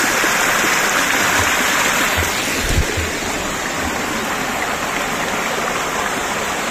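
Hot spring water running over rocks in a small creek, a steady even rushing that gets a little quieter about two seconds in, with a few soft low thumps around then.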